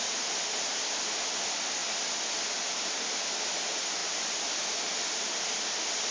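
Loud, steady rush of a waterfall's falling water, an even hiss with no breaks.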